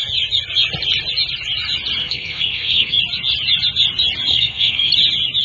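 A flock of purple martins chirping and chattering together in flight, a dense, continuous chorus of overlapping high calls, over a faint low rumble.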